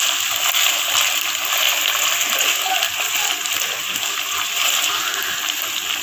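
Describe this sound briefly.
Chicken pieces sizzling as they fry in hot ghee with browned onions in a wok, a steady crackle, with a few dull knocks now and then.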